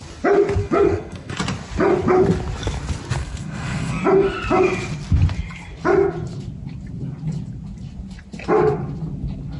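An animal giving short barks, mostly in quick pairs: eight calls in all, the last two single and spaced further apart.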